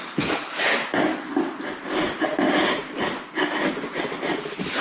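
Irregular scraping and rubbing strokes of a hand blade along the edge of a laminated chipboard panel, trimming and smoothing the edge, with a couple of sharp clicks of the tool against the board.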